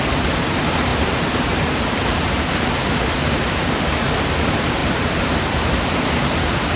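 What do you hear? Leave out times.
Waterfall pouring into a rocky pool: a steady, even rush of water.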